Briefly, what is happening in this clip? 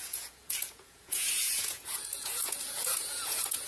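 WowWee RS Media robot walking slowly on a tile floor.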